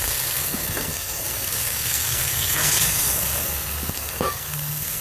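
Beef patties topped with mozzarella sizzling on a hot griddle plate set on a kettle grill, a steady hiss. A few short clicks and scrapes of a metal spatula on the griddle as the patties are lifted off.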